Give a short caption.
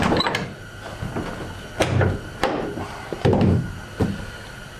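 Several knocks and thuds as the plastic snorkel body and the Jeep Wrangler JK's hood and fender are handled during a test fit.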